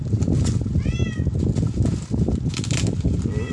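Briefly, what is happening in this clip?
Plastic shipping pouch crinkling and rustling as it is cut and pulled open with a utility knife.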